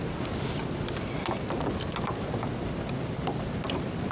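Scattered light clicks and taps, about eight in a few seconds, from a lure and hooks being worked free of a lake trout in a landing net on a kayak.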